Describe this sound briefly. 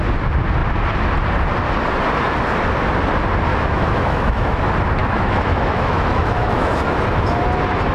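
Boeing 777's twin jet engines running as the airliner moves along the runway.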